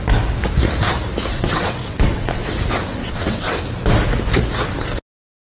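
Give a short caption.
Sourdough bread dough being kneaded by hand on a tabletop: faint.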